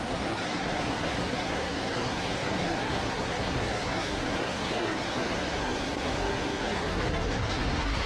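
Water pouring over a low concrete weir, a steady rushing hiss of the overflow and churning foam. Near the end a low rumble of wind on the microphone comes in and the sound grows a little louder.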